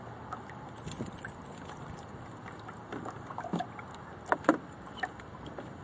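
Light clinks, rattles and knocks from the fittings and hull of a small sailing dinghy, a Bauer 10, over a steady hiss. Two sharp knocks about four and a half seconds in are the loudest.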